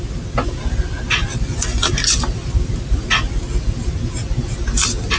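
Pencil scratching on drawing paper in short strokes: a handful of brief scratches, the loudest about one and a half seconds in and again about four and a half seconds in, over a faint low room hum.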